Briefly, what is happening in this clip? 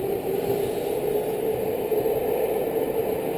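Tobu 50050 series electric train moving past on the platform road.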